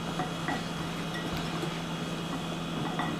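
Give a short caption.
A few faint light clinks of a metal spoon against a glass bowl as breadcrumbs are scooped.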